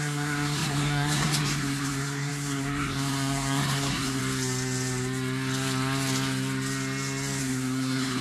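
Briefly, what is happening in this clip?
Backpack brush cutter engine running at high speed while its blade cuts through tall grass and weeds, the engine pitch dipping slightly now and then, with ticks and swishing as the blade strikes the stems.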